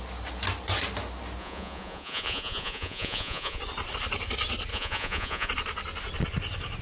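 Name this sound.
dog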